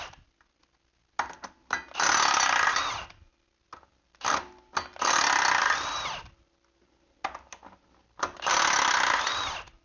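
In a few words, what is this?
impact wrench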